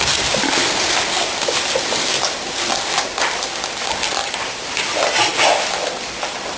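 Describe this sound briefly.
Guinea pig rustling through wood-shaving bedding and leafy greens: irregular rustling and crackling with scattered sharp clicks.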